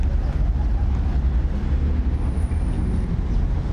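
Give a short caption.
Street traffic noise: a loud, steady low rumble of passing vehicles.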